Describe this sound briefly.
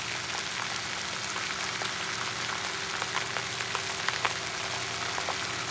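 Lxd2 narrow-gauge diesel-hydraulic locomotive running as it hauls a wagon, growing steadily louder as it approaches, with rain falling throughout.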